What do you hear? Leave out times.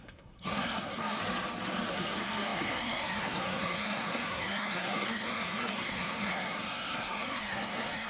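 Cordless DeWalt drill driving a hole saw through a boat's steering pedestal.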